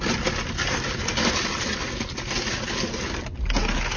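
Paper food wrapper crinkling and rustling in the hand, a dense crackle lasting about three seconds, followed near the end by a short low bump.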